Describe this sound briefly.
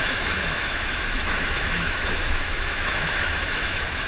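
Fast-flowing river water rushing and churning around a whitewater kayak, a steady noise with a low rumble underneath.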